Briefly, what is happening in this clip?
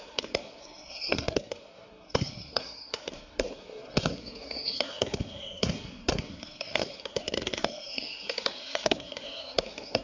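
Fireworks going off in rapid succession: many sharp bangs and booms from aerial bursts overlapping one another, with short high whistling sounds between them.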